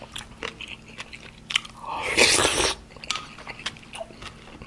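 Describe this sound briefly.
Close-miked chewing of Korean beef and pork rice soup (gukbap), with wet mouth clicks throughout.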